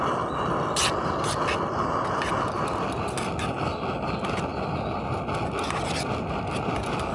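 Optimus 8R petrol stove burning with a steady rushing noise, with a few sharp clicks over it.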